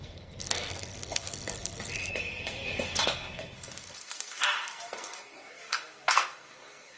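Electric arc welding on steel tubing: the arc crackles and sizzles, breaking into several short separate bursts in the second half.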